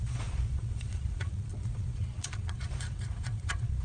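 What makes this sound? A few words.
torque wrench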